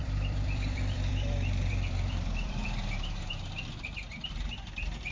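Mobile crane's diesel engine running with a steady low drone that breaks into a rougher, uneven rumble about halfway through, with small birds chirping repeatedly throughout.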